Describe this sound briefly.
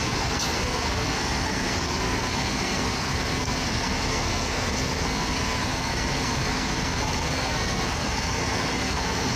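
Diesel engines of large coaches idling and moving off, a steady low hum under the general noise of the terminal.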